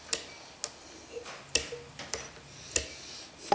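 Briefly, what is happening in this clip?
Hand tools undoing bolts on a small petrol engine.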